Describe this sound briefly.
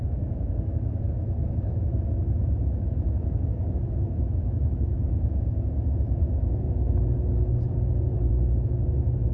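Concrete mixer truck's diesel engine running steadily, a continuous low rumble.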